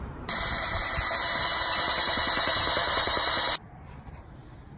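Bosch cordless drill driving a spade bit through a wooden post: a steady high whine with a rapid chatter of the bit cutting, starting about half a second in and cutting off suddenly after about three seconds.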